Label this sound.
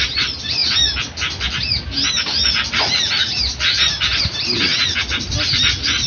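birds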